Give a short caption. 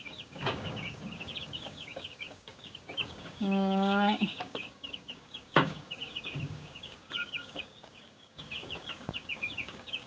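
A flock of 12-day-old broiler chicks peeping nonstop, a fast chatter of short high cheeps.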